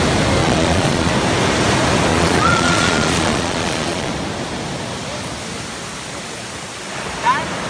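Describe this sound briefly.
Ocean surf breaking and washing around the rocks.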